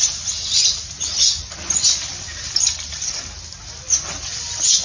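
Dry leaf litter crackling and rustling in short, sharp bursts, several a second apart, as a macaque rummages through it with its hands, foraging.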